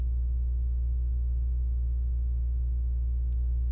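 A steady low electrical hum in the recording, with no speech over it.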